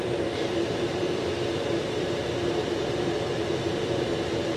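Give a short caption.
Steady mechanical hum with a constant low tone, like a fan running.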